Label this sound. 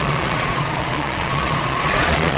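car engine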